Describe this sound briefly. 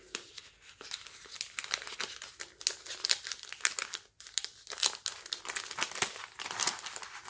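Paper wrapping being opened and unfolded by hand.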